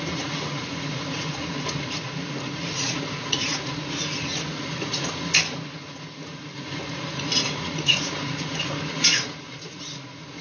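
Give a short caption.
A spatula stirring a thick paneer butter masala gravy in a metal kadai, with frequent irregular clicks and scrapes of the spatula against the pan. The gravy sizzles softly on the gas flame.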